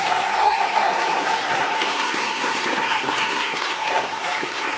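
Audience applauding at the end of a performance, a dense steady clapping that began abruptly out of silence.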